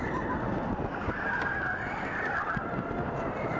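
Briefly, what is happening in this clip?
Electric racing kart's motor whining, its pitch rising and falling with speed, over a steady rumble, with short tyre squeals through the corners.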